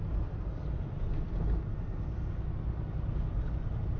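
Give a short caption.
Semi-truck's diesel engine running with a steady low drone, mixed with tyre and road rumble, heard from inside the cab while driving.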